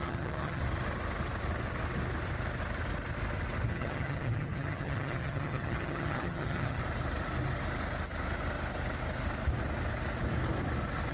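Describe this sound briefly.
A vehicle engine idling steadily, with a few short knocks as oil palm fruit bunches are thrown into the steel dump-truck body.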